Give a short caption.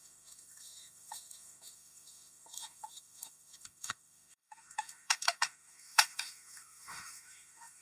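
Flat wooden stick tapping and scraping in a mortar as chili paste is stirred and scooped out: scattered light clicks.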